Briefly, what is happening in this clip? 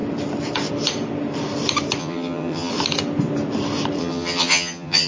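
Chef's knife slicing a coconut palm heart thinly.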